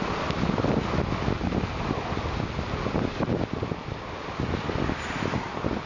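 Road and wind noise from a moving vehicle: a steady rush with irregular low gusts of wind buffeting the microphone.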